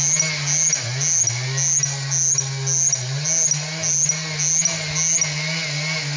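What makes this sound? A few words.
russet bush warbler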